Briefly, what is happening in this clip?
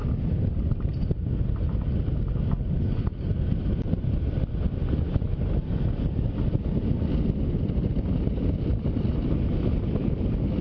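Airflow over a camera microphone mounted on a hang glider in flight, heard as a loud, steady, low wind noise.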